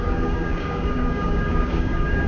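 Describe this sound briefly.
Busy city street traffic.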